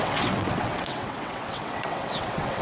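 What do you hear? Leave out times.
Wind blowing across the microphone.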